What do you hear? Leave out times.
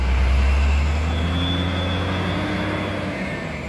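Hino FG235 truck pulling away, its diesel engine revving up under load.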